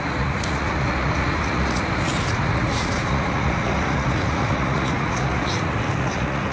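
Steady rushing noise with a few faint ticks as a CPD10E electric forklift drives and turns on concrete.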